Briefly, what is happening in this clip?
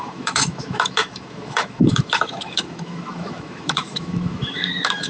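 Steel spoon clinking and scraping against a stainless-steel tiffin box as thick masala paste is spread over fish pieces inside it: irregular sharp taps with soft scraping between them.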